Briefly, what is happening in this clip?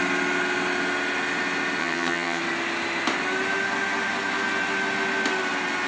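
Electric mixer grinder with a small steel jar grinding semolina (rava) into powder.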